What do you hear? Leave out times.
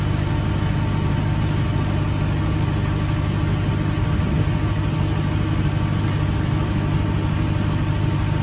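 An engine idling steadily.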